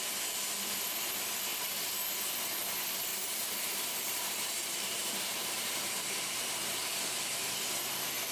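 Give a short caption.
Steady rolling noise of a long string of covered hopper grain cars passing on a curve, their steel wheels running over the rails, with faint high squeals coming and going.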